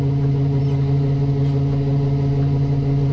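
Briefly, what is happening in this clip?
Farm machine's diesel engine running.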